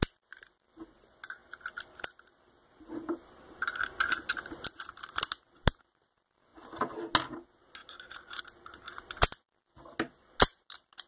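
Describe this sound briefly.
Steel parts of a Beretta Model 1935 .32 ACP pistol rattling, scraping and clicking together as it is reassembled by hand, with about five sharp metallic clicks as parts snap into place.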